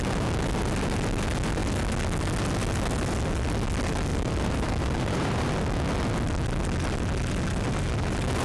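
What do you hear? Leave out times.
Harley-Davidson Iron 883's V-twin engine running steadily at riding speed, heard under loud wind buffeting on the microphone of a camera held by the rider.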